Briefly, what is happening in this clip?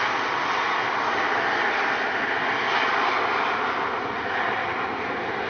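Airbus A320-200 jet engines on the takeoff roll.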